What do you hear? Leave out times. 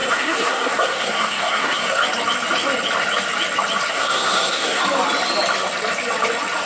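Tropical rainforest insect chorus: several steady, pulsing buzzes layered at different pitches.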